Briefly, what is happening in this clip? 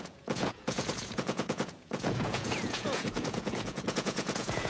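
Film battle-scene sound.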